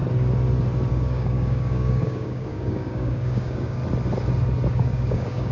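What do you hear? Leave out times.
Speedboat engine droning steadily under way, with wind buffeting the microphone.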